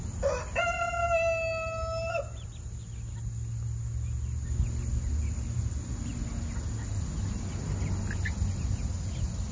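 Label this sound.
rooster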